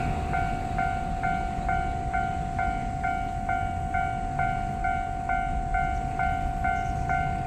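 Railway level crossing warning bell ringing, an even ding-ding repeating about twice a second as the train approaches, over a low rumble.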